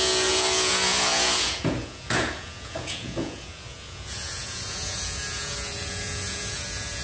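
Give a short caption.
Electric dog grooming clippers running steadily as they trim a schnauzer's head.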